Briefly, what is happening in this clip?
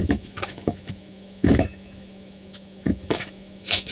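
Kitchen knife slicing peeled apples on a plastic cutting board, each cut ending in a sharp tap on the board.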